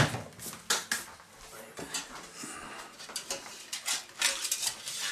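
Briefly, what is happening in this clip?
Utensils knocking and clinking against a cooking pot in a string of irregular sharp knocks.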